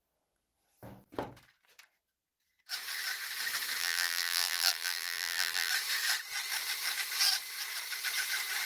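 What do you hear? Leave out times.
Dremel rotary tool with a small cutter bit carving walnut wood: a steady high whine with a gritty cutting noise that rises and falls as the bit bites the wood.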